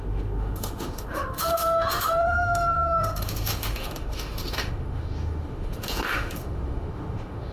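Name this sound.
animal call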